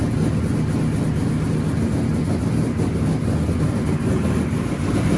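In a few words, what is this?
V8 engine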